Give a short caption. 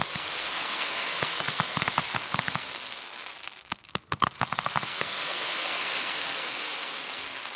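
A Rubro Event Box Zero Tolerance 152-shot firework box firing.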